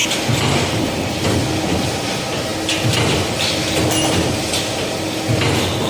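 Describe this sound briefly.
Automatic band saw blade sharpening machine running.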